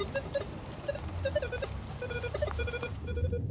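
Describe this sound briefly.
Nokta metal detector sounding a string of short audio beeps as its coil sweeps over buried metal. The beeps jump between higher and lower pitches.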